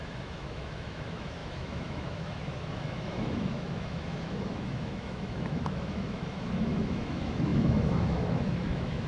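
Jet airliner engines rumbling, growing gradually louder.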